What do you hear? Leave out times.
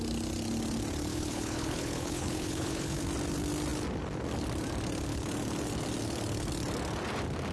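Engine and road noise heard from a moving vehicle, with motorcycle traffic alongside. The noise is loud and steady.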